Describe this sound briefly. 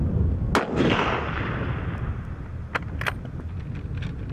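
About eight single rifle shots from a Tikka T3 Tactical bolt-action rifle in .308 Winchester.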